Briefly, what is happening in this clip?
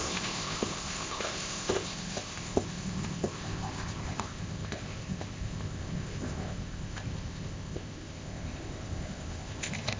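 Tomato purée sizzling loudly as it hits a hot non-stick pan of fried onion masala.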